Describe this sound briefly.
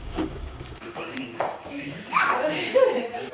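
Low road rumble inside a car's cabin while driving in the rain.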